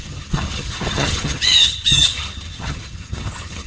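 Footsteps on a dirt forest trail, with a bird giving two short calls about one and a half seconds in, half a second apart.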